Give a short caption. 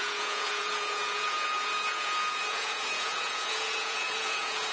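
Belt sander with a 40-grit belt running, sanding a cedar board against the grain.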